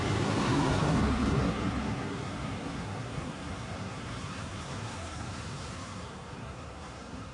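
A motor vehicle passing close by on the street: engine and tyre noise loudest in the first two seconds, then fading steadily as it draws away, leaving traffic noise in the background.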